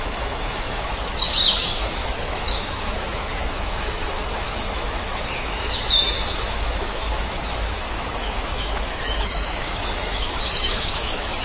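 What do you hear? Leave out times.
Birds chirping on and off over a steady hiss.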